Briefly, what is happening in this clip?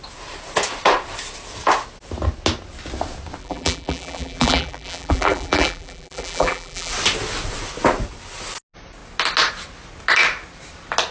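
A person cracking their own joints by hand: a long irregular run of sharp pops and cracks from the knuckles and other joints, over a dozen in all.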